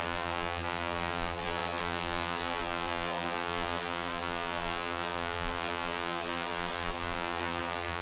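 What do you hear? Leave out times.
Steady rush of wind and sea surf, with low gusts of wind buffeting the microphone.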